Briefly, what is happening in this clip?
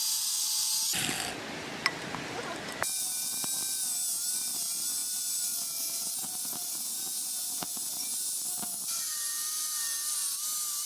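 Angle grinder with a cut-off disc slicing through a forged steel plate. Its high whine wavers and glides in pitch as the disc bites and eases off, and the sound jumps abruptly several times between joined shots.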